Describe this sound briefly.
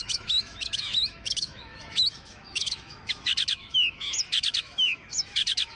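Long-tailed shrikes (cendet) singing together from their cages.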